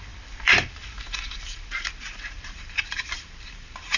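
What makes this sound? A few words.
paper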